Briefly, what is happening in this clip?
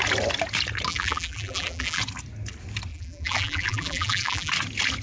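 Hands scooping and stirring muddy water and wet mud in a small water-filled hole, giving irregular splashes, sloshes and squelches.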